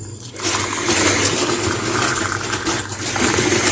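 Water poured from a kettle into a ceramic mug, a steady splashing pour that starts about half a second in as the mug fills.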